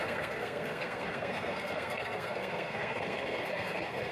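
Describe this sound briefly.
A passing train of passenger coaches hauled by a C56 steam locomotive rolls steadily along the rails.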